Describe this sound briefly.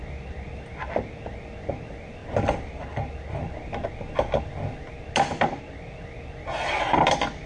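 Screwdrivers prying at a steel ring stuck in the bore of a cast housing: a string of sharp metal clicks and taps.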